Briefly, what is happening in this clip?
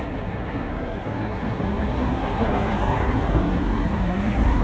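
A motor vehicle passing along a village road.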